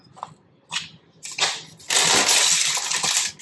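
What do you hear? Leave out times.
Food-delivery packaging being unwrapped: plastic and paper crinkling and rustling in irregular bursts, with a few sharp clicks, over a low steady hum.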